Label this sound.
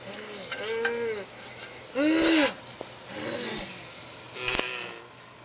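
voice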